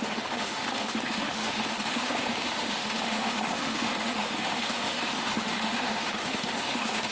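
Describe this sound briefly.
Steady rush of falling water from a waterfall, an even, unbroken wash of sound.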